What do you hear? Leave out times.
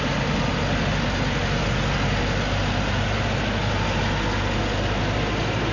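Diesel engine of a Thaco Forland FC950 4WD truck running steadily under load as the truck crawls through deep mud, with its tyres churning through mud and water.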